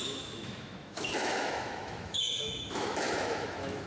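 Squash rally: sharp smacks of the ball off racket and walls, ringing on in the enclosed court, twice about a second apart near the middle. Court shoes squeak high-pitched on the wooden floor at the start and again with the second smack.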